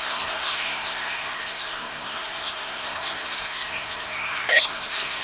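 Small birds chirping over a faint steady hiss, with one short, louder tonal call about four and a half seconds in.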